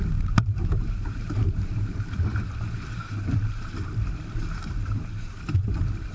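Wind buffeting the microphone of a hull-mounted camera on a moving six-person outrigger canoe, with water rushing and splashing along the hull as it is paddled. A single sharp knock about half a second in.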